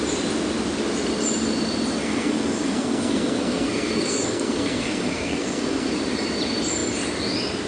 Parque da Cantareira - Núcleo do Engordador - Trilha da Mountain Bike - i
Register of activity in the morning.